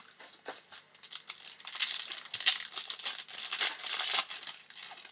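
Foil trading-card pack wrapper crinkling and tearing as the pack is opened by hand, a quiet run of crackles that is busiest through the middle.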